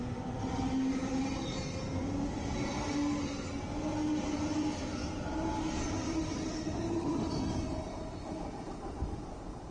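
A train moving through the station, with rumbling wheel-on-rail noise and a tone that slowly rises in pitch; the sound eases off near the end.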